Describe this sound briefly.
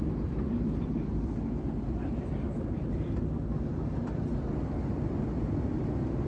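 Steady low cabin noise of an Airbus A330-300 airliner in flight: engine and airflow noise heard from inside the passenger cabin.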